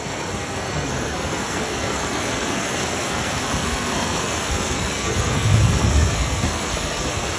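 Waterfall: a steady rush of falling water, with a brief low rumble about three quarters of the way through.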